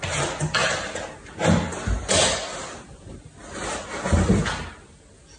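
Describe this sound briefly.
A cat scrambling up the front of a cardboard cat house, its body and paws bumping the cardboard in several sudden thuds.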